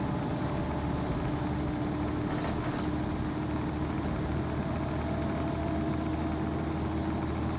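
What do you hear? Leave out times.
Semi truck cruising at steady highway speed, heard from inside the cab: a constant engine drone with road and wind noise and faint whines that drift slowly in pitch.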